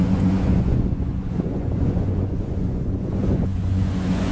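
Motorboat engine running steadily under way, a low hum, with water rushing past the hull and wake and wind buffeting the microphone. For a couple of seconds in the middle the hum drops back under the rush.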